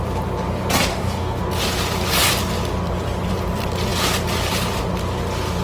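Shirts being handled and shaken out: a few brief fabric swishes and rustles over the steady hum of a room fan.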